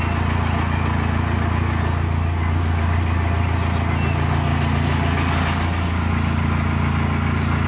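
Narrowboat's diesel engine running steadily, a loud, even, low hum.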